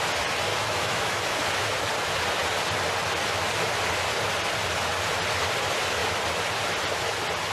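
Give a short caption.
River water rushing over rocks.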